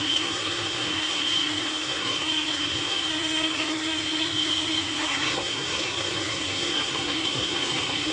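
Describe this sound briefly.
Electric kitchen mixer motor running at a steady speed.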